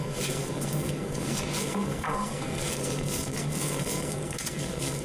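A wet sponge being pressed and squeezed in a drained toilet tank, giving irregular squelching and crackling as water dribbles out of it.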